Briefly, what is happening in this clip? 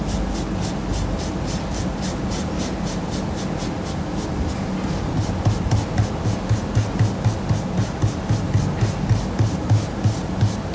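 Paintbrush working oil paint on canvas: faint, quick, steady scrubbing strokes.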